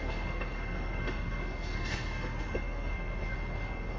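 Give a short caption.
Freight train of covered hopper cars rolling through a grade crossing, its wheels clacking over the rail joints, while the crossing bell rings steadily.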